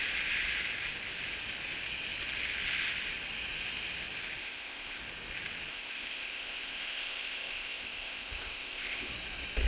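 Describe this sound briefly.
Skis sliding and carving on snow, a steady hiss that swells and eases with the turns.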